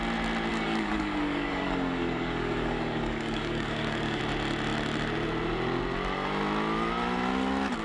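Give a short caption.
Motorcycle engine heard from the bike itself while lapping a race track.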